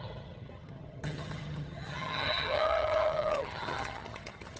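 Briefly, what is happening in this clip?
Volleyball match in a gymnasium: spectators calling out and shouting, a referee's whistle blown in several short, steady blasts, and thuds of the ball being played.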